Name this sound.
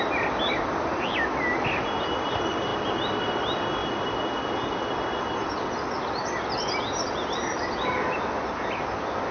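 birds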